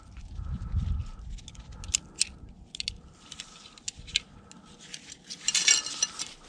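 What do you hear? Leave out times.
Nylon tent and gear rustling as things are handled and packed, with a zipper pulled in quick runs.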